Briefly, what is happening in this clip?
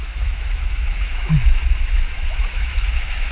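Water from a small cascade running steadily over rocks, a constant rushing with a low rumble underneath.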